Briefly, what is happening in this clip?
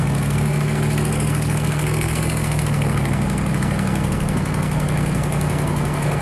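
A vehicle towing a trailer drives along a road: a steady engine hum with road noise.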